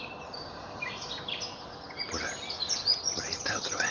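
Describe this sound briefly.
Several wild songbirds singing and calling in trees.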